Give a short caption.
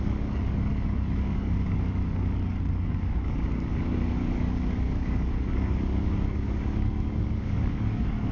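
Honda Varadero XL1000's 996 cc V-twin engine on the move.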